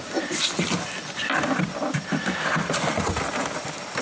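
A screwdriver tip working the edge of trunk carpet behind a plastic trim panel: scattered light clicks, taps and scrapes of plastic, about eight in all.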